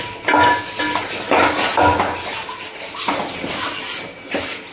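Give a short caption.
Spatula scraping and clinking against a pot, in irregular strokes with short metallic rings, while stirring thick masala paste.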